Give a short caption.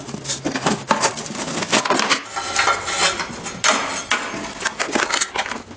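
Ratchet wrench with a 13 mm socket clicking in short runs as the exhaust heat shield bolts are loosened.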